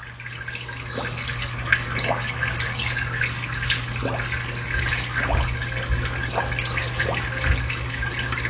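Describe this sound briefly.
Water splashing and trickling into an aquarium tub from the filter and pump circulation, with scattered drips and a steady low hum underneath.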